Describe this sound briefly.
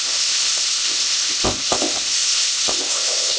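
Breaded chicken gizzards deep-frying in a skillet of hot oil: a steady sizzle with scattered sharp crackles and pops.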